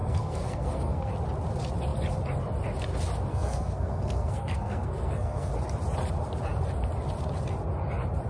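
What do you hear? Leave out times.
An American Bully dog making small vocal sounds as it chases and tugs at a flirt pole lure, over a steady low rumble of wind on the microphone, with a few short sharper sounds early in the play.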